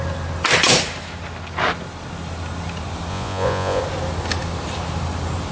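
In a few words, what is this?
nail gun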